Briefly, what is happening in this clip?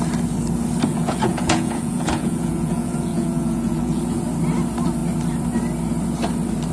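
JCB backhoe loader's diesel engine running steadily as the backhoe digs.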